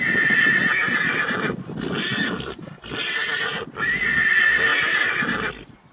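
Horse whinnying: one long whinny at the start and another about three and a half seconds in, with shorter loud calls between them.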